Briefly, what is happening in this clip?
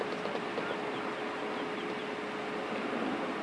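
Steady outdoor street background noise with a constant hum, like a running vehicle engine, and a few faint ticks.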